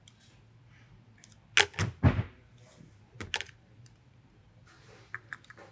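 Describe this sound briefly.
Calipers and small metal gun parts handled on a workbench: scattered clicks, ticks and short scrapes as the caliper is slid and set and a metal probe rod is laid against it.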